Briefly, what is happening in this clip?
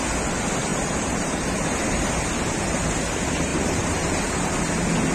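Turbulent river water rushing and churning below a barrage, a steady hiss of flowing water.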